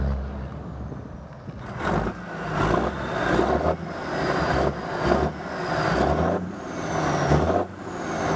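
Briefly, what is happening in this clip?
Caterpillar 3406 inline-six diesel of a Kenworth W900 through straight-piped exhaust stacks, accelerating hard through several gears, its pitch climbing and dropping back at each shift.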